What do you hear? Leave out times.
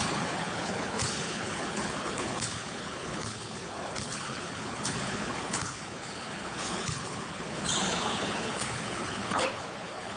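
Basketball bouncing and hitting on a hardwood gym floor during one-on-one play: sharp thuds at uneven intervals over a steady background hiss.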